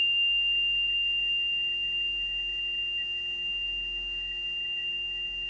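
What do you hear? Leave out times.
A steady high-pitched ringing tone, like ringing ears after an explosion, follows the blast of the bullet.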